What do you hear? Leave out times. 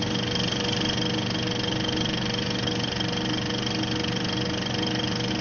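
Steady, fast mechanical clatter with a constant hum, even and unchanging throughout.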